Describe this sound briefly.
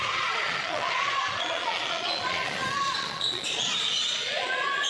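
Basketball game in a gymnasium: a ball bouncing on the hardwood court amid many overlapping voices from players and spectators, echoing in the large hall.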